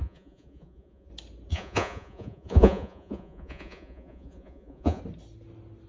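Irregular knocks and clicks of things being handled and set down on a kitchen counter, with one heavier thump near the middle.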